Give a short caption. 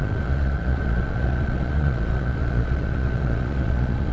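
Motorcycle cruising at a steady speed, heard from the bike itself: a constant low rumble of engine and wind with a thin steady whine running over it.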